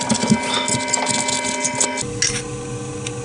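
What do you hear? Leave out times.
Scratchy rubbing of a cotton swab and tissue wiping flux off a throttle body's circuit board and metal housing, in two spells of steady hiss with small handling clicks between them.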